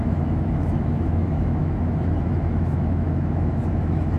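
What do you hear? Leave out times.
Steady low cabin drone of a Boeing 737-800 in cruise, its CFM56-7B turbofan engines and the airflow over the fuselage heard from a window seat inside the cabin.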